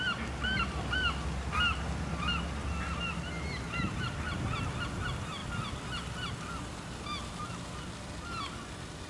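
A flock of birds calling over and over, many short calls that rise and fall in pitch, overlapping, thinning out toward the end, over a low steady rumble.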